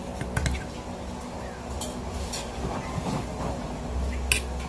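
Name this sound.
fork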